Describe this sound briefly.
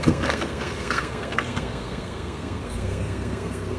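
Car engine idling steadily as the hatchback is manoeuvred in a tight parking spot.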